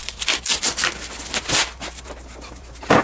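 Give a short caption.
Styrofoam packing being pulled apart and handled: a string of short rubs and creaks.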